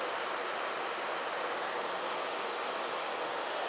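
Handheld hair dryer with a diffuser attachment running steadily on a set of pin curls: an even rush of air.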